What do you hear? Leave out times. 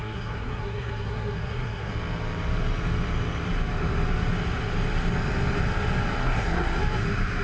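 ATV engine accelerating hard from a standstill.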